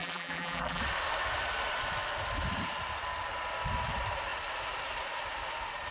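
Five-blade Airbus H145 helicopter on the ground after landing, its twin turboshaft engines whining steadily and the main rotor still turning, slowly getting quieter. Irregular low rumbles of wind on the microphone run underneath.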